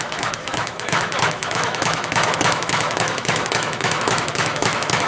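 Speed bag being punched with boxing gloves in a fast, even rhythm, the bag rattling against its round rebound platform several times a second.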